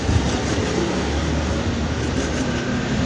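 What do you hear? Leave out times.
Steady low rumble and hiss of background noise.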